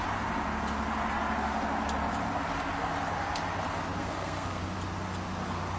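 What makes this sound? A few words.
outdoor ambience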